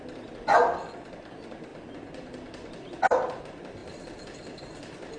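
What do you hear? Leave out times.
Dog barking.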